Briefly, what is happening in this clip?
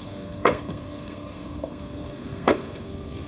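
Metal cookware and utensils clinking and scraping in irregular taps, with a faint steady sizzle of food in a pan underneath.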